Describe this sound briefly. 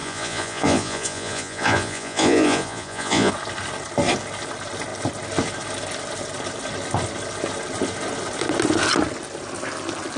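A spoon stirring and clinking repeatedly against a container.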